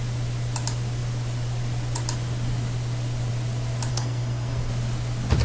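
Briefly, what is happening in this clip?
Scattered clicks of a computer mouse and keyboard as dimensions are picked and values typed in, over a steady low hum.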